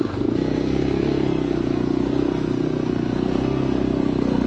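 Suzuki DR650's single-cylinder four-stroke engine picking up from a slow, chugging beat to a louder, steady pull under throttle, held there.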